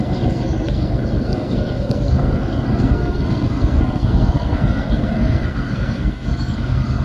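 Steady low rumble of a distant BNSF freight train's diesel locomotive running as the train moves away.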